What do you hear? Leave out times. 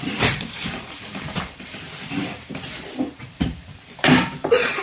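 A few sharp knocks and clatters from objects being handled.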